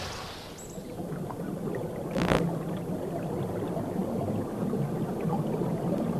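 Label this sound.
river water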